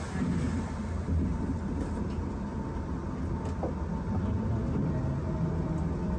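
Enoden electric train running along the line, a steady low rumble with a thin continuous hum, and a short high tone right at the start.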